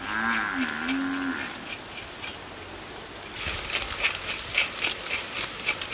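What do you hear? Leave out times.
Potato strips frying in hot oil in a wok.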